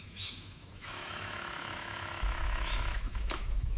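Steady high-pitched drone of insects in the open air. From about two and a half seconds in, a low rumble with uneven bumps joins it.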